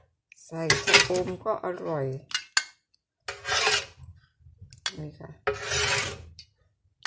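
Ladle scraping and clattering against a pan in a few short bursts as curry broth is scooped out and poured over snails in a bowl.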